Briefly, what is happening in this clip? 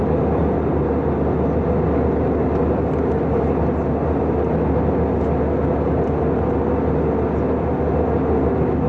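Cabin noise of an Airbus A320-214 in flight, heard at a window seat beside its CFM56-5B engine: an even rush of engine and airflow noise with a steady drone underneath, unchanging throughout.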